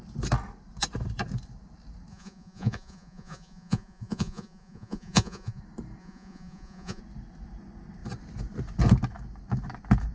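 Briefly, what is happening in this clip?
Irregular clicks, taps and light rattles of a hand tool and plastic trim at a car's rearview mirror mount as it is being taken off.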